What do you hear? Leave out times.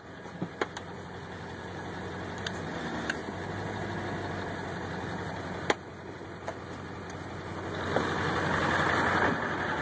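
Tow truck engine idling steadily, with a few sharp clicks and knocks from the cab.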